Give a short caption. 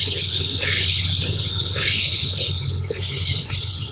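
Hand-milking.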